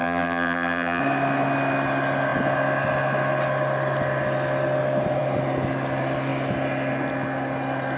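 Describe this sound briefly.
Motorboat engine running at a steady drone.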